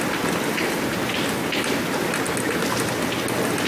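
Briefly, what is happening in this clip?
Light rain falling.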